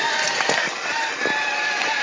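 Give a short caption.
Axial SCX6 1/6-scale RC Jeep crawler's electric motor and geared drivetrain whining, the pitch stepping up and down as the throttle changes.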